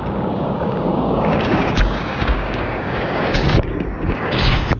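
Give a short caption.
Whitewater rushing around a kayak running a rapid.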